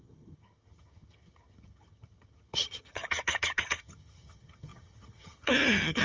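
A German Shepherd's quick, noisy breaths, about eight a second for just over a second. Near the end it gives a loud drawn-out vocal call whose pitch wavers up and down.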